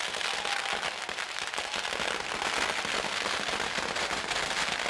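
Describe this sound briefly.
Fireworks packed around a giant burning effigy going off in a dense, continuous crackle of rapid pops and bangs.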